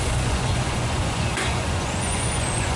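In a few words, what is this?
gunshot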